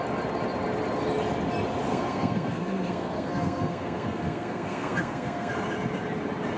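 Class 66 diesel-electric freight locomotive passing slowly, its two-stroke EMD V12 engine running steadily over the rumble of wheels on rail.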